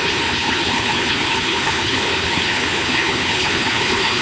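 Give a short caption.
Sawmill band-saw headrig running steadily, its blade cutting merbau hardwood into slabs, with an even, unbroken machine noise.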